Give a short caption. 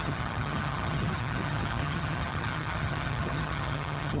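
Cummins ISC 8.3-litre inline-six diesel running steadily while its hydraulics fold the 60-foot spray boom, with scattered knocks from the boom mechanism.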